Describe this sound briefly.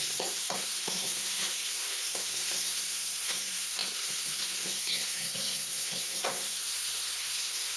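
Beef sizzling as it is stir-fried in a wok, with a steady hiss, while a metal wok ladle scrapes and clicks against the pan now and then.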